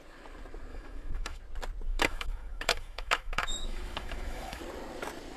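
Skateboard rolling on smooth concrete with a low wheel rumble, broken by several sharp clacks of the board, the loudest near the end.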